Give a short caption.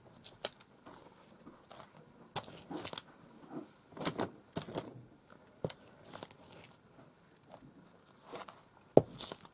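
A hand brayer rolling through tacky paint on a fabric panel, with crackly, tearing sticking sounds. The fabric crinkles as it is shifted, and scattered sharp clicks and taps come through.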